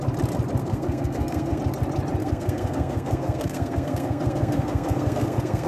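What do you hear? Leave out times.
Lanz Bulldog 3606's single-cylinder two-stroke engine running with a rapid, even beat while it drives a cable winch.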